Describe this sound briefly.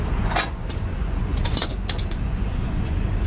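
Tow truck running: a steady low rumble, with scattered sharp clicks and knocks over it.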